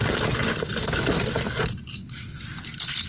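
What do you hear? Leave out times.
Cardboard and plastic toy packaging being handled.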